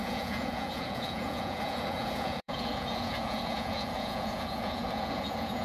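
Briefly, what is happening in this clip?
Shantui crawler bulldozer working, its engine running steadily under the squeal and clank of its steel tracks as it pushes rock.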